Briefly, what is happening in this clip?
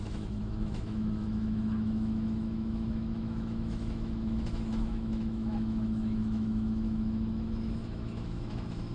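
Alexander Dennis Enviro200 single-deck bus heard from inside the passenger saloon.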